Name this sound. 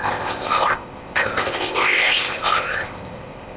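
trowel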